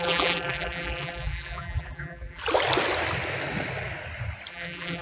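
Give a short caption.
Hands splashing and sloshing in shallow seawater.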